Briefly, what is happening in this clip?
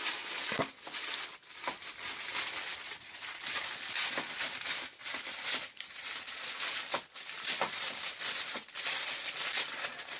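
Clear plastic packaging bags crinkling and rustling as they are handled and opened, with a few sharp snaps.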